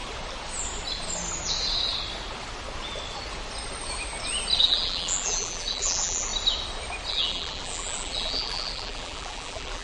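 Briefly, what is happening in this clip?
Birds chirping in short, quick phrases over a steady hiss of background noise.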